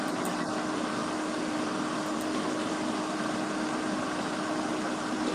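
Steady rushing hum of a commercial kitchen's exhaust hood fan, with a faint low steady tone, picked up through a phone's microphone.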